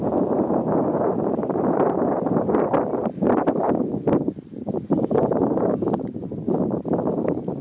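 Wind buffeting the microphone: a loud rushing noise that rises and falls in gusts, with sharp pops.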